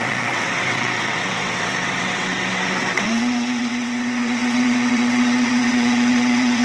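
Electric countertop blender running, blending a liquid pudding batter of milk, eggs, sugar and cornstarch biscuits with a steady motor hum. About two and a half seconds in there is a click, and the hum steps up to a higher pitch and holds there.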